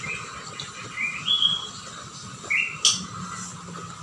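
A bird chirping: three or four short high notes, one of them rising, with a click about three seconds in.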